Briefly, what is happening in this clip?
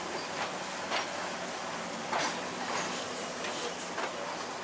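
Passenger train running, heard from inside the carriage: a steady rumble with irregular sharp clacks from the wheels on the track.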